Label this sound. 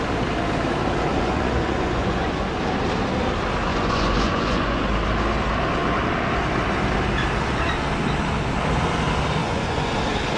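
truck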